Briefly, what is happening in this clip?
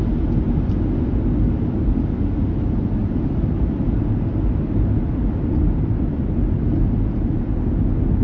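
Steady low rumble of road and engine noise from a vehicle driving through a highway tunnel.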